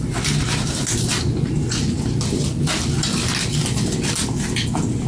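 Fresh lettuce and perilla leaves crinkling and rustling in the hands as a lettuce wrap is folded: faint, irregular crackles over a low steady hum.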